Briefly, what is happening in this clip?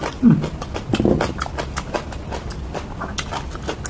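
Close-up crunching and chewing of raw, crisp vegetables such as cucumber, bitter melon and small green eggplant: a steady run of small crisp crackles with a few louder bites.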